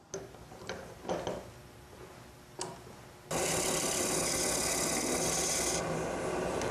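A few light clicks and knocks as the wooden lid blank is tightened in the lathe's scroll chuck, then, about three and a half seconds in, a loud, dense hiss of a turning tool cutting the end of the spinning blank on a wood lathe, over the lathe's steady hum. The cut eases off about a second before the end and the lighter cutting goes on.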